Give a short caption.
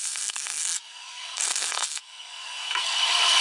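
Electric arc welding: tack welds struck on steel pipe and strap plate, heard as about five bursts of crackling hiss.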